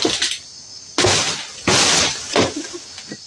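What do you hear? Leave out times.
A long harvesting pole hacking at an oil palm's fronds: several sharp cracks with rustling.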